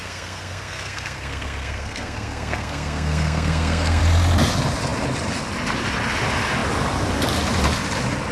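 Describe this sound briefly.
Cars and vans driving through a shallow ford one after another, their tyres sloshing and spraying water.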